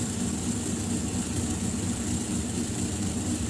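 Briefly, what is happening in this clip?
Lego Technic V16 engine model and gearbox driven by an electric motor on high voltage, the pistons and gears running with a steady mechanical whirr and clatter. Its speed and loudness change in steps several times as the gearbox is shifted by hand, with short clicks from the shift lever.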